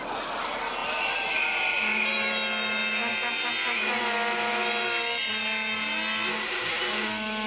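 Plastic protest horns (Tröten) being blown: several steady horn tones overlap, and one low horn sounds in four blasts of about a second each, over a general crowd hubbub.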